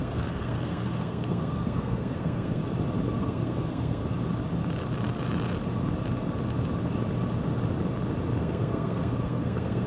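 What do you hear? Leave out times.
Lit Bunsen burner running steadily with a low rumble, with a faint steady high tone above it.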